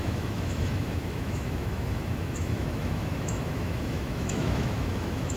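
Freight train of autorack cars rolling past, a steady rumble of steel wheels on the rails. Faint high ticks come about once a second.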